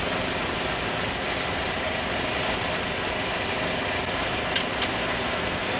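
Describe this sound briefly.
Truck's diesel engine running steadily.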